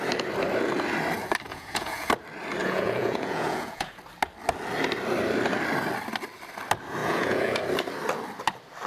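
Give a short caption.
Skateboard riding back and forth on a mini ramp. The wheel roll swells and fades with each pass, with sharp clacks at the turns.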